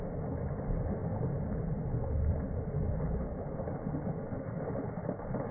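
Low, uneven rumble heard from a boat at sea, with water splashing as a hooked fish thrashes at the surface.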